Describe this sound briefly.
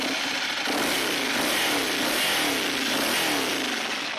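Ducati Monster 796's air-cooled L-twin engine idling.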